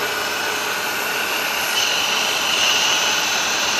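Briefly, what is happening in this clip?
Hydraulic pump of a 1:12 RC excavator running with a steady whine and hiss as the boom and bucket move.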